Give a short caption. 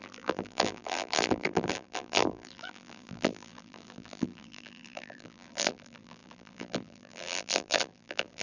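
DeWalt cordless drill/driver running in short bursts, driving screws into a plywood panel, with knocks and clatter from the wood and drill being handled.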